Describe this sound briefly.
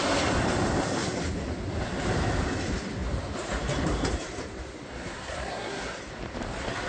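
CSX freight train's double-stack container cars rolling past underneath, a continuous rumble of steel wheels on rail with repeated clickety-clack as the wheels pass over the track.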